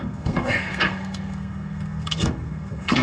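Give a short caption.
Steel snow-plow push frame clanking and knocking against the blade's mounting bracket as it is worked into position: a string of sharp metal knocks at irregular intervals.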